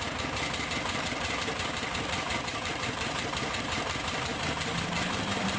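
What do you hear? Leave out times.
Diesel engines idling and running steadily, from a Sany SR150C hydraulic rotary piling rig and a small stationary engine unit.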